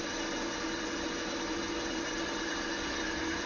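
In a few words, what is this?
drill press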